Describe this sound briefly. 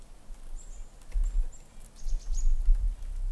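Small birds calling in snowy woods.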